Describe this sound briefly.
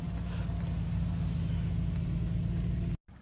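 Full-size Ford Bronco's engine running at steady revs as it drives a muddy dirt trail.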